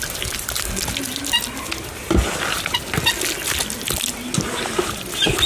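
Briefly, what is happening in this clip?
Hands mixing raw chicken pieces in a wet spice marinade: irregular sticky, squelching clicks at an uneven pace.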